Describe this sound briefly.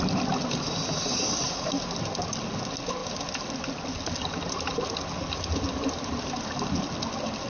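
Scuba diver breathing through a regulator underwater.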